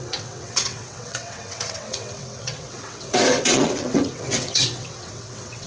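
Stainless-steel ladle and wire spider strainer knocking and scraping against each other and the metal wok while lifting and draining fried grated galangal over the hot oil: a single click about half a second in, then a burst of clattering about three seconds in, followed by a few lighter knocks.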